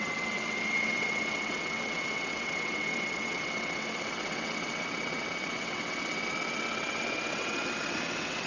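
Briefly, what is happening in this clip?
RC UH-1 Huey scale model helicopter spooling up on the ground: a steady mechanical whine that slowly rises in pitch as the rotor gains speed, mixed with the model's onboard sound system playing through speakers glued to its fiberglass canopy.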